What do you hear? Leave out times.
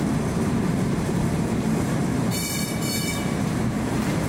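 Lisbon tram running on its rails: a steady, loud rumble of wheels and running gear.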